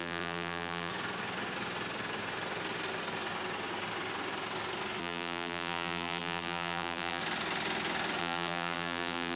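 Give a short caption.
Farm tractor's diesel engine running steadily while it drags a rear scraper blade through manure.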